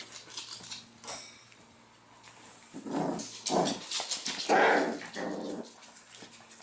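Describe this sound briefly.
Four-week-old whippet puppies playing and play-fighting.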